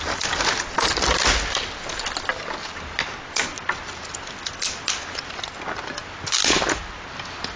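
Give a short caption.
Fixed-blade knife chopping dry branches.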